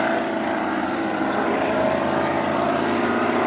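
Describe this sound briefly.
Boat engine running hard at high revs.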